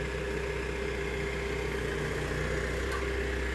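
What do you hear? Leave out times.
Genie GTH-5519 telehandler's diesel engine running steadily at raised revs.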